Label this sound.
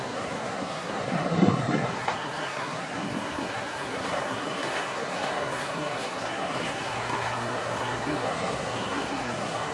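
ambience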